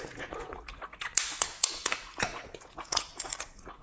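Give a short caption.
Boiled eggshells being cracked and peeled by hand: many short crackles and clicks of breaking shell.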